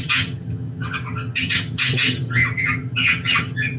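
Soft, breathy, squeaky laughter trailing off, mixed with a scatter of light plastic clicks from a K'nex claw model being handled.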